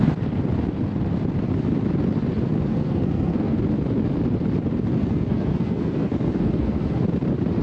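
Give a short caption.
Steady rush of wind on the microphone and water along the hull of a bass boat running fast, with no clear engine note standing out.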